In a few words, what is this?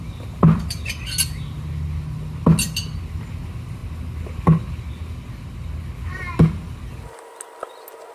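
throwing knife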